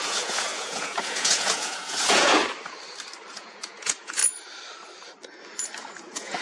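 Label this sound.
gunshot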